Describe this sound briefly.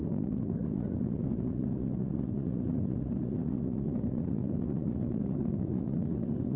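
Steady low rumble of a Boeing 757-200's jet engines and rushing air heard inside the passenger cabin during the climb just after takeoff.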